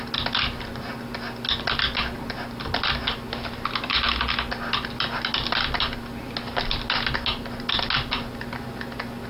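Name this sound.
computer input devices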